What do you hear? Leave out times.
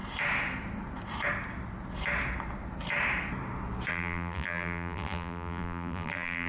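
Chef's knife chopping garlic and onion on a wooden cutting board.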